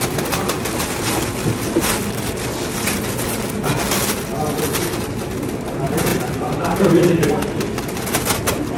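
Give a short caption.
Thin plastic grocery bag crinkling and rustling as hands rummage inside it.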